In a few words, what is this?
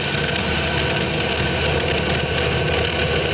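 model locomotive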